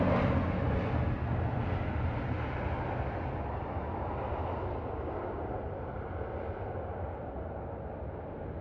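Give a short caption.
Airbus A320-214 jet landing, its CFM56 engines heard as a continuous loud jet noise.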